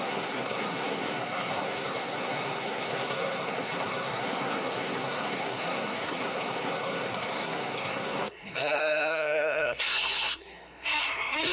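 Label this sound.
sheep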